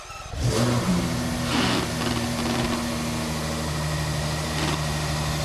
Sound effects > Vehicles
Ferrari Engine On Front
Front POV of a Ferrari engine turning on. Recorded with: Sound Devices Mix Pre 6 - II, Sennheiser MKH 50